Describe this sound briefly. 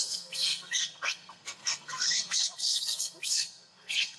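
Infant macaque screaming in distress, a rapid string of short, high-pitched squeals, some sliding up or down in pitch.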